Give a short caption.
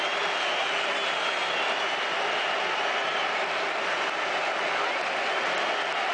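Steady, loud noise of a large football stadium crowd, thousands of supporters shouting and cheering, with no break in it.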